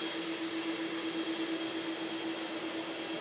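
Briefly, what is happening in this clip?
Boeing 767-300ER twin jet engines running at low power as the airliner taxis past: a steady whine with high tones over a low hum.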